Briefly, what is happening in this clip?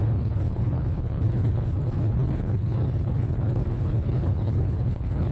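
Steady, loud low rumble of wind and rain on an outdoor nest-camera microphone, unchanging throughout.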